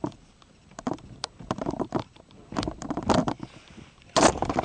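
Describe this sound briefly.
Water splashing and sloshing at the side of a kayak as a lingcod is held and worked at the surface, in irregular loud bursts.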